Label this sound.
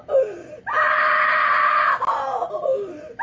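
scream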